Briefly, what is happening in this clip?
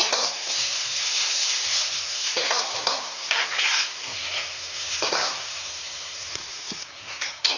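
Bean sprouts and pork sizzling in an iron wok over a gas flame.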